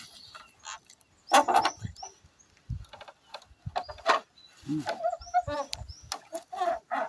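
Chickens clucking in short, separate calls, with high little chirps and a few sharp knocks among them.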